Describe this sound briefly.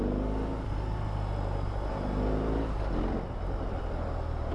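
BMW R18's 1.8-litre boxer twin running at low speed in stop-and-go traffic, its deep steady beat broken by about four short rises in revs as it pulls away.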